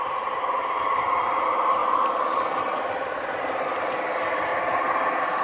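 ESU sound decoders in two Piko class 612 (Regio-Swinger) model diesel railcars running in tandem, playing a steady diesel engine sound through the models' small speakers, swelling slightly about two seconds in.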